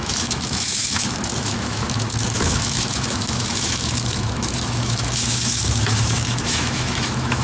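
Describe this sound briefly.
Dry spice rub shaken from a plastic shaker bottle onto raw beef short ribs, in soft hissing bursts, while a gloved hand handles the meat in a crinkling aluminium foil pan.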